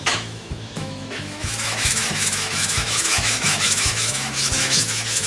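A billet aluminium bottle opener being sanded by hand on a sheet of abrasive paper laid flat, rubbed in quick back-and-forth strokes for a steady rasping hiss. The sanding starts about one and a half seconds in, after a few light clicks as the paper and part are set down.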